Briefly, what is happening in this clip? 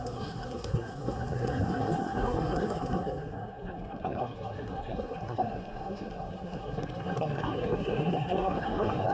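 Underwater ambient noise picked up by a camera in its underwater housing.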